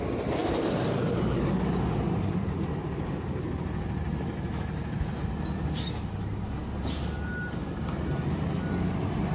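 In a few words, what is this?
garbage truck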